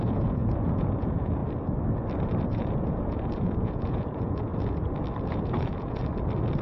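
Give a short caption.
Wind buffeting the microphone during a bicycle ride, a steady low rumble with scattered light rattling clicks.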